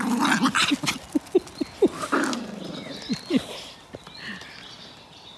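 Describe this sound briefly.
Puppies play-fighting.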